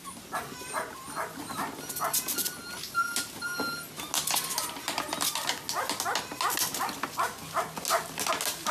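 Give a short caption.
Puppies playing rough together, with scattered small barks and yips over the scuffling and clicking of their paws and mouths. Birds call faintly in the background.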